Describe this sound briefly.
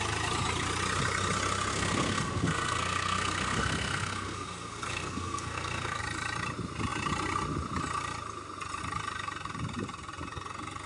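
Swaraj 744FE tractor's three-cylinder diesel engine running steadily while pulling a cultivator.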